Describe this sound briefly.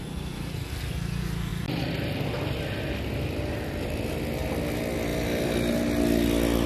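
Road traffic: motor vehicle engines running and passing.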